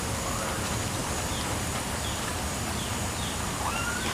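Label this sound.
kitten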